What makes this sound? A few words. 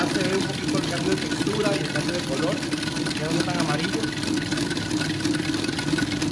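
stand mixer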